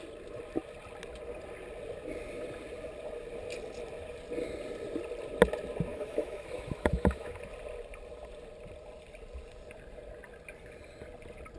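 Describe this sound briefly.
Underwater sound in a swimming pool, muffled and steady.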